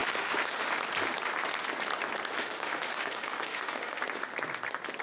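Audience applauding, many hands clapping steadily, then dying away just before the end.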